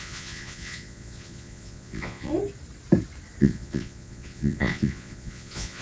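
Mostly near silence, broken by a few faint, short voice sounds from a child straining: a brief hum a little after two seconds in, then several short grunts spread over the next few seconds as she pushes the artificial tree's top section into its pole.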